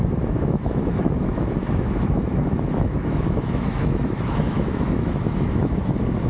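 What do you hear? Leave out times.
Steady, loud wind rumble on the microphone from riding a bicycle.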